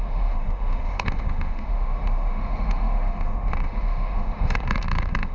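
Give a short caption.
Wind rushing over the microphone and tyre noise of a bicycle coasting fast downhill on asphalt, steady and loud, with scattered irregular clicks and knocks.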